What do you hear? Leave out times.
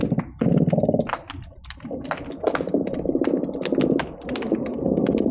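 Croakers calling underwater, heard through a hydrophone.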